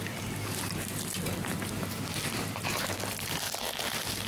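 Handling and biting into a large grilled sandwich on crusty grain bread: scattered crackles as it is gripped, then a crunching bite of the toasted crust about three and a half seconds in. A steady low hum runs underneath.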